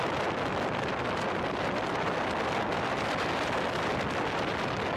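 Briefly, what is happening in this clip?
Steady wind rush on the microphone of a BMW motorcycle riding up a gravel road, mixed with the bike's engine and tyre noise.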